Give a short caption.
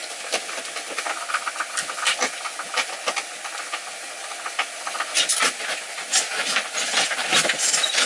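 Handling noise from reassembling a tube guitar amp head.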